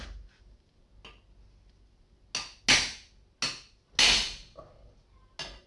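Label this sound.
hammer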